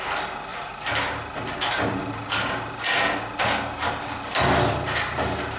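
Metal reflector rods and bracket of a BlueLine AT45 DVB-T antenna clicking and knocking against the boom mount as the reflector is fitted on: a series of light knocks, the two loudest about three and four and a half seconds in.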